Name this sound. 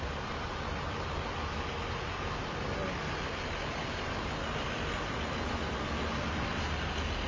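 vehicle engine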